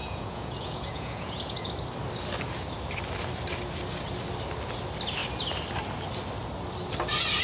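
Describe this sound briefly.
Outdoor ambience: a steady low background rumble with small birds chirping now and then.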